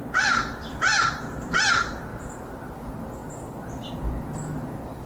Sound effects > Animals
A flock of angry crows cawing from treetop to treetop.